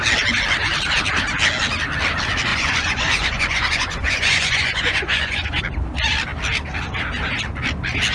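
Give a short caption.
A flock of black-headed gulls calling without pause, many harsh squawking cries overlapping, as the birds crowd in to be fed.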